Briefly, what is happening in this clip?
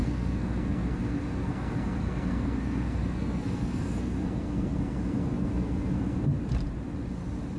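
Car driving on a suburban road: a steady low rumble of engine and tyre noise, heard from inside the car. Brief hissing swells come and go a few times.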